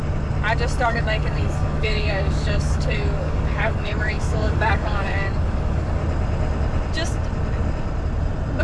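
Steady low drone of a car's engine and road noise heard from inside the cabin, with voices talking on and off over it.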